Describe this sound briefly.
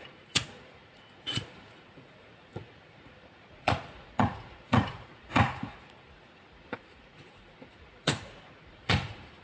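Wood being chopped: about sixteen sharp knocks in uneven runs.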